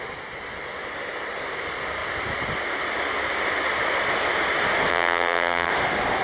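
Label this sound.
rushing noise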